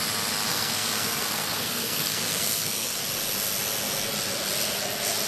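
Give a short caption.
Grob G120TP's Rolls-Royce 250 turboprop and propeller running at taxi power, a steady propeller drone.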